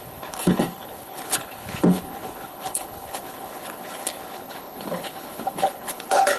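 A wooden casting flask being emptied of its hot sand mould into a steel wheelbarrow after an aluminum pour. There are single sharp knocks about half a second in and again about two seconds in, then a quick run of louder knocks near the end.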